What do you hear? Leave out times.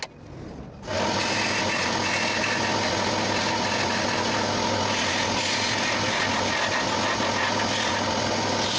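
Wood lathe motor running with a steady hum while the spinning wooden spindle is sanded.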